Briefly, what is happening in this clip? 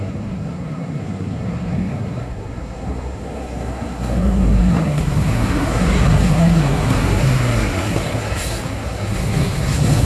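Diesel engine of a side-loader garbage truck pulling up, its pitch rising and falling as it moves in, with air-brake hiss.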